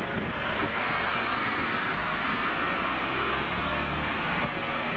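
Busy city street traffic: a steady wash of engines and tyre noise, with a heavy lorry's engine hum coming in close by in the second half.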